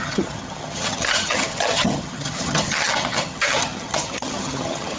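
Several short rustling, crinkling handling noises in a row, with a low steady hum underneath.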